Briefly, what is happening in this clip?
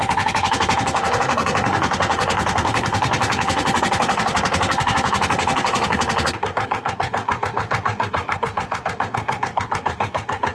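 Engine of a small motor outrigger boat running under way: a fast, even putter of firing strokes.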